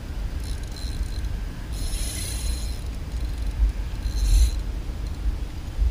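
Spinning reel being cranked in short spurts, a faint gear whir that comes and goes three times, the longest about a second long, over a low rumble of wind on the microphone.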